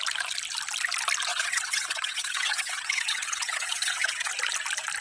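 Shallow creek water trickling over rocks: a steady babble of many small, quick splashes, light and bright with little low rumble.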